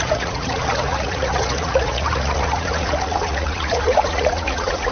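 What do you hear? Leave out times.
Aquarium water trickling and bubbling from tank filtration and aeration, a steady crackling splash.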